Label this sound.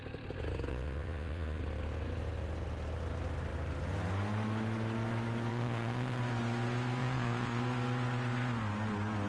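paramotor engine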